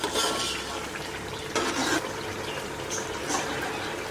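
Mutton in a thick masala gravy bubbling and sizzling in an aluminium pressure cooker pot as its juices cook down, with two louder ladle stirs about half a second and two seconds in.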